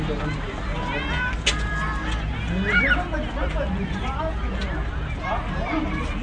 Tempelhofer Feld, Berlin, Deutschland - sounds from the field, heard in an entrance
at the buildings near Oderstraße, sounds from passers-by an the distant crowded field, heard in a small entrance
(SD702, Audio Technica BP4025)